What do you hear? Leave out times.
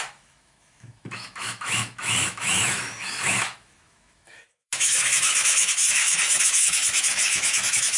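Several bursts of rhythmic rubbing strokes on wood.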